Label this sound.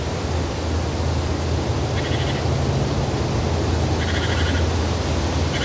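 birds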